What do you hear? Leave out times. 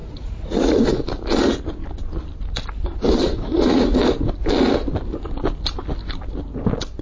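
Close-miked eating: noodles slurped up from spicy soup in several runs of quick wet sucks, with chewing in between.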